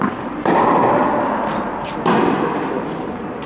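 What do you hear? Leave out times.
Tennis rally.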